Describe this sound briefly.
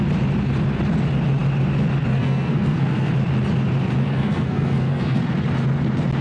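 Steady, loud din of a large protest crowd with drumming, without a break.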